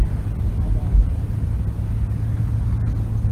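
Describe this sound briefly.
Steady low hum of idling motorcade vehicles outdoors, with faint bird chirps.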